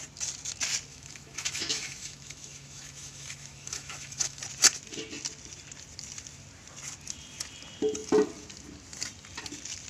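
Fish being scraped and cut on a bonti, a fixed upright blade: repeated rasping scrapes and sharp clicks as the ash-coated fish is drawn against the edge, with one loud knock about four and a half seconds in.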